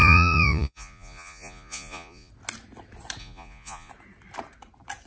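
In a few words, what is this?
cry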